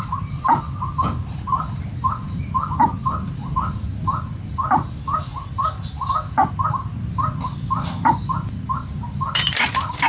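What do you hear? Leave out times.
White-breasted waterhen calls.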